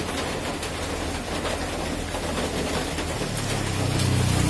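Electric hair clippers buzzing with a steady low hum as they cut hair. The hum grows louder a little past three seconds in.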